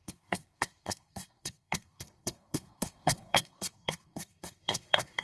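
Pestle pounding chilies in a heavy stone mortar: steady sharp strikes, about four a second. A few strikes near the end give a short high ring.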